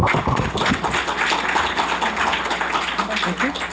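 Small seated audience applauding, dense clapping that stops near the end.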